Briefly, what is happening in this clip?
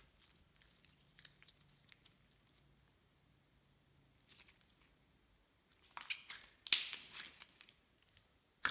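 Clear glitter slime being stretched and squeezed by hand, giving small sticky clicks and crackles.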